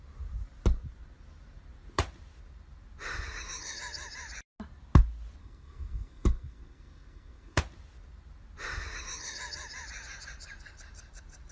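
Sharp knocks, three about a second and a quarter apart, then after a brief break three more at the same pace, with stretches of faint hiss between them.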